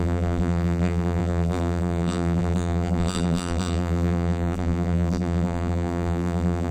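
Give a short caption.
Steady machine hum of commercial kitchen equipment.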